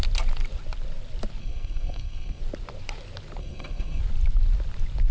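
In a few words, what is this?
wind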